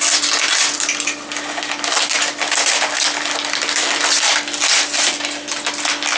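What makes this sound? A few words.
wrapping paper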